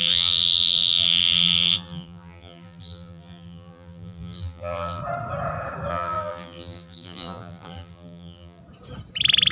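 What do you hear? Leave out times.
Domestic canary singing: short rising chirps broken by long buzzing rolls.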